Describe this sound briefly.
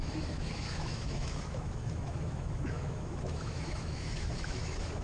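A boat on a river.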